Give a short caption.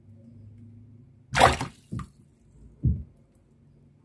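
Water splashing in a shallow plastic tub as a common snapping turtle and a fish thrash about: a string of short, separate splashes.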